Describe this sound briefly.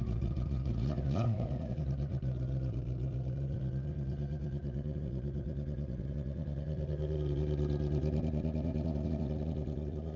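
Honda CBR sport bike engine running close up through an aftermarket slip-on muffler, idling steadily just after starting.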